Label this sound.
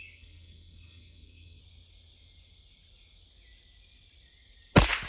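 gunshot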